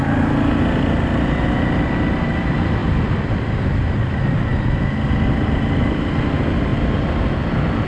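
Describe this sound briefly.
Yamaha Kodiak 700 ATV's single-cylinder four-stroke engine running under way, its pitch rising and falling as the throttle changes.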